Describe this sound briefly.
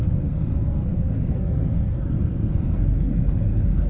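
Off-road vehicle's engine and drivetrain rumbling steadily at low speed, heard from inside the cabin.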